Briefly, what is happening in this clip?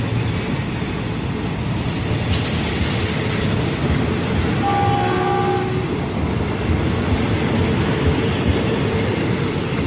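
Passenger coaches of a diesel-hauled train rolling past close by as it pulls away from a halt: a steady rumble and clatter of wheels on the rails.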